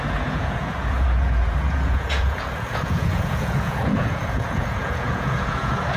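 Road vehicles passing: a motorhome drives close by, its engine and tyre rumble loudest about one to two and a half seconds in, over steady traffic noise from a truck and SUV pulling away.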